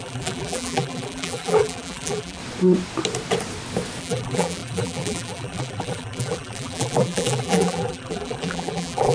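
Scattered small clicks and taps of a metal knitting hook against the plastic pegs of a round knitting loom, with soft rustling of yarn, as loops are lifted over the pegs.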